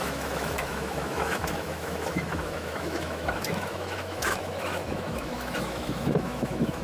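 Golf cart driving along, a steady low rumble with wind on the microphone and a couple of sharp clicks.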